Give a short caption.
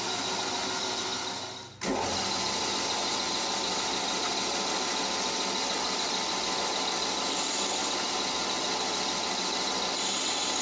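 Metal lathe running steadily with its three-jaw chuck spinning, a steady motor whine with a faint high squeal that comes in a few times while the tool is fed along the work on the compound slide.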